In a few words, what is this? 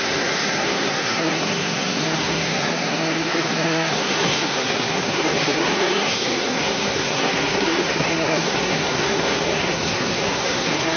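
steam locomotive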